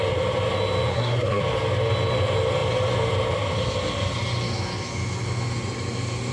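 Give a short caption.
Hobart 4246 mixer grinder running empty in mix-and-grind mode, its three-phase motor driving the mixing paddles and grinding auger.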